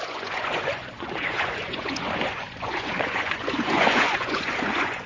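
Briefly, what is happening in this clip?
Shallow water sloshing and splashing in repeated surges, as from legs wading through a muddy lagoon.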